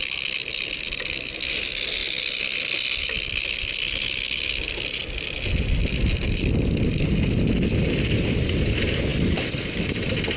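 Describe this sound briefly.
Wind rushing over a body-worn action camera's microphone during a canyon swing ride.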